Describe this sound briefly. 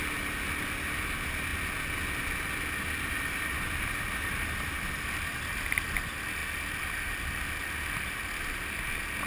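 Honda motor scooter riding along at steady speed: an even engine drone mixed with wind rushing past the camera.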